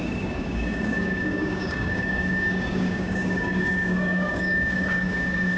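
Loaded freight train cars of the CN M338 rolling steadily past at low speed, their wheels squealing in a steady high pitch that comes in about half a second in as they work around the curve.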